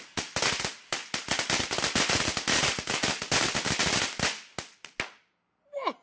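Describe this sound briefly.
TNT Frenzied Fireflies fountain firework.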